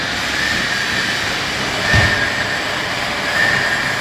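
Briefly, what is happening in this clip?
Steady, loud machinery noise.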